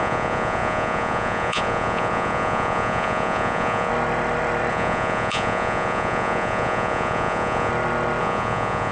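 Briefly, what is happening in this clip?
Electric fan running with a steady hum.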